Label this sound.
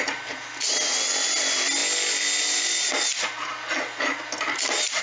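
cordless drill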